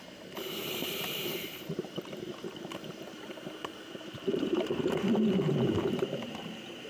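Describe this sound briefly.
Scuba diver breathing through a regulator underwater.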